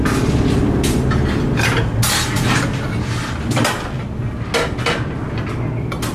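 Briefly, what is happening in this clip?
Steel rebar being bent by hand with a pipe lever on a nailed wooden jig: irregular metallic clinks and clanks as the bars and pipe knock against each other and the nails.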